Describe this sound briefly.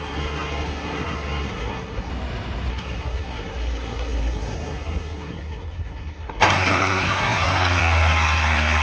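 Farmtrac tractor's diesel engine working steadily under load as it hauls a full grain trolley over soft ploughed field, a deep steady drone with a strong low hum.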